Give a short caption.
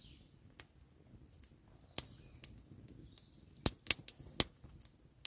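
Small wood fire of split kindling and feather sticks crackling as it catches, with sparse sharp pops and snaps at irregular intervals. Birds chirp faintly in the background.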